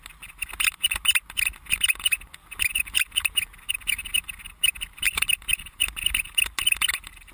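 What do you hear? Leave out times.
Bicycle rattling and clattering as it is ridden hard over bumpy grass, with tyre and wind rumble underneath.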